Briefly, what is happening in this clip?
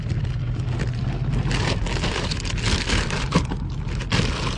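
A car running with steady low engine and road rumble, overlaid with frequent clicks and rattles.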